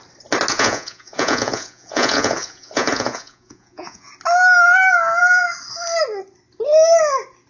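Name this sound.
sippy cup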